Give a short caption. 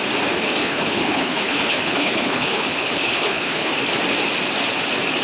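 Large hailstones, many the size of ping-pong balls, falling thickly with heavy rain: a loud, steady clatter on the petrol station's sheet-metal roof overhead and on the pavement.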